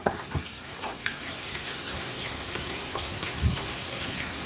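Sliced onions sizzling and crackling in hot oil in a skillet, with a couple of dull knocks from the wooden spoon stirring them.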